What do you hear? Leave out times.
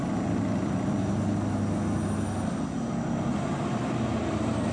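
Scania R580 V8 diesel tractor unit hauling a heavy articulated dump truck on a lowboy trailer.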